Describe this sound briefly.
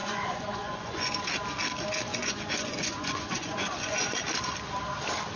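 Cleaver blade scraping the scales off a whole fish on a round wooden chopping board: runs of quick rasping strokes broken by short pauses.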